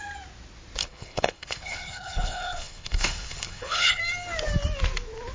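Domestic cat meowing three times. The last call is long and rises, then falls in pitch. A few sharp clicks come between the calls.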